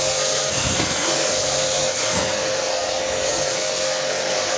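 StarQ ST W4 Pro electric pressure washer running under load, a steady motor hum with the hiss of the water jet from the spray gun.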